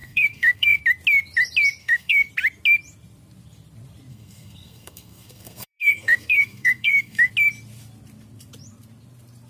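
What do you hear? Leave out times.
Prenjak coki singing.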